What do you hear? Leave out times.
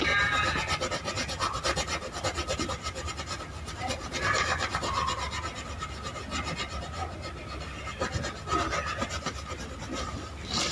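Coloured pencil scratching and rubbing on paper in faint shading strokes.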